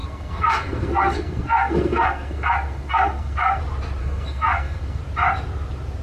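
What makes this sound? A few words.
dog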